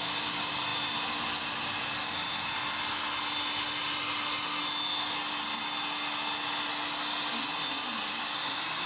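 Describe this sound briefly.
Electric heat gun running steadily: a constant rush of blown air with a steady low hum from its fan motor.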